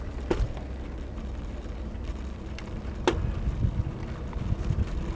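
Low wind and road rumble while riding a bicycle on a paved path, with two sharp clicks, one under half a second in and one about three seconds in.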